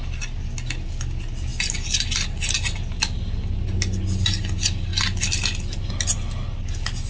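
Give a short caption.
Cleaning rod with two cloth patches being worked back and forth through a Walther CCP pistol's barrel to swab out leftover residue. It makes faint scraping rubs, with scattered light clicks and taps of the rod and hands against the pistol, over a steady low hum.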